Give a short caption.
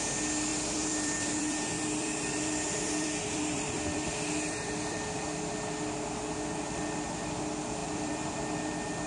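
Cyclone-filter industrial vacuum cleaner running steadily with a few steady tones in its hum, its nozzle sucking up electrostatic powder-coating powder.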